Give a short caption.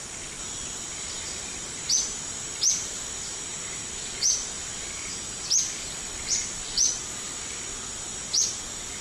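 Tropical forest ambience: a steady high-pitched insect drone.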